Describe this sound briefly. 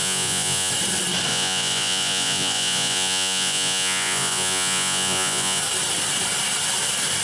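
Large sawmill band saw running, giving a steady high hiss.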